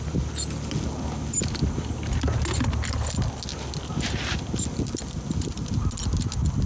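Metal bit and fittings of a leather show bridle jingling and clinking as the bridle is taken off a horse's head and carried. Many small sharp clinks over a low rumble.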